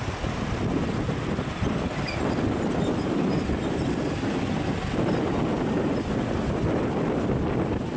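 Steady outdoor rumble of wind buffeting the microphone over vehicle noise, with no distinct tones or knocks.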